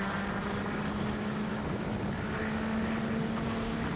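Motorcycle engine running steadily at cruising speed, its note rising a little about halfway through, under a steady rush of wind and road noise.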